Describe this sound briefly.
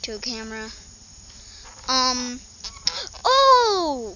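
A boy's voice making short wordless vocal sounds.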